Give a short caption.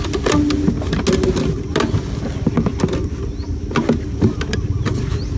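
Handling noise.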